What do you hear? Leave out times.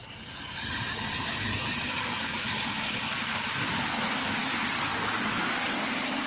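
Car tyres hissing through standing rainwater on a flooded road as traffic passes, swelling and easing as vehicles go by.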